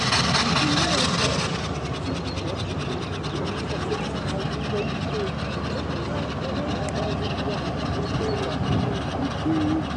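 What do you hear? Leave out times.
LMS Jubilee class three-cylinder 4-6-0 steam locomotive working a train in the distance.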